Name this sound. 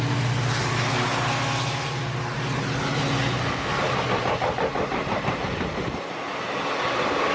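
diesel train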